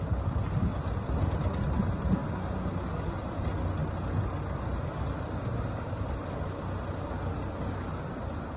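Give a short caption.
Case 580C loader backhoe's engine running at a steady speed.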